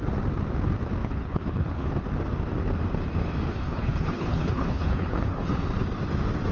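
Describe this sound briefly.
Triumph Tiger 1050's three-cylinder engine running steadily under way, mixed with loud wind rush over the microphone.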